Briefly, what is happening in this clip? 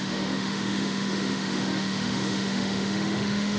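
Mud-bogging four-wheel-drive engines running hard at high revs while a vehicle churns through a mud pit. The engine note holds steady for a long stretch.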